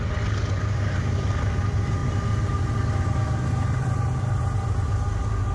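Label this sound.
freight train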